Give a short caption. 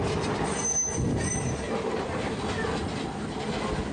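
Electric heritage streetcar running on its rails.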